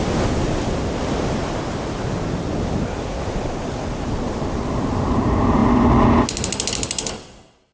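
Sea surf and wind noise, swelling with a faint rising tone, then cut off by a rapid run of about a dozen loud, sharp clicks, roughly twelve a second, that end abruptly in silence.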